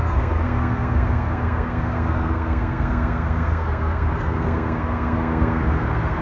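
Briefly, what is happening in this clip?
Outdoor city ambience.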